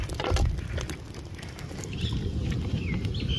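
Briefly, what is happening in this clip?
Basmati rice and water being poured into a large steel tray to soak.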